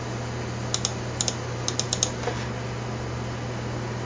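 A quick run of light clicks from computer keys, about nine in a second and a half, some in close pairs, over a steady low hum.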